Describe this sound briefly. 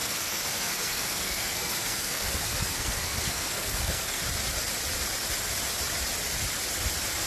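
Waterfall cascading down a steep rock face, heard close up: a steady rush of falling and splashing water.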